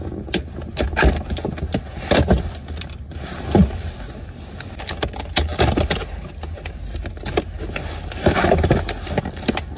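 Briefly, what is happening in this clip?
Handling noises in a car: scattered sharp clicks, knocks and small jingles as objects are handled, with a jacket rustling close to the microphone, over a low steady hum.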